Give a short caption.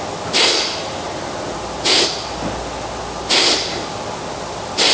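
Kapalabhati breathing.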